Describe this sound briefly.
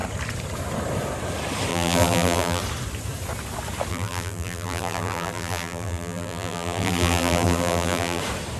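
Small waves breaking and washing up onto a sandy beach.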